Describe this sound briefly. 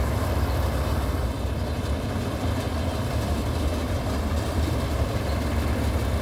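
Combine harvester's diesel engine and threshing machinery running steadily as it works through muddy paddy stubble, a deep continuous drone with a whirring mechanical hum.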